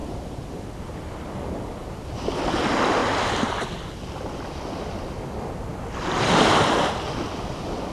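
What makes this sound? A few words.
waves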